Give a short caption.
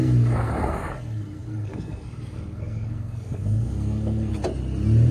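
2022 Nissan Frontier's 3.8-litre V6 revving in repeated bursts as the pickup climbs a dirt hill off-road.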